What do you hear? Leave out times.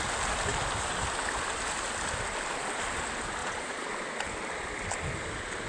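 Shallow river water running over rock ledges and through small riffles: a steady, continuous rush.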